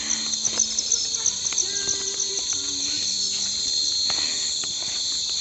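A chorus of insects chirping: a steady high-pitched shrill with a fast, evenly pulsing trill running through it.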